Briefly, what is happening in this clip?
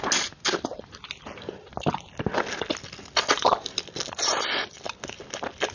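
Close-miked crackling of a cooked prawn's shell being pulled apart and peeled, with crunchy biting and chewing of the prawn, in repeated loud clusters of clicks.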